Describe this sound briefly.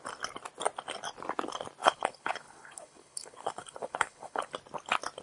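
Close-miked chewing of rosé tteokbokki, the rice cakes chewed in the mouth, with many short sharp clicks throughout.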